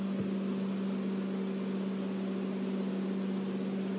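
Steady electrical hum with a constant hiss underneath: background room tone with no distinct event.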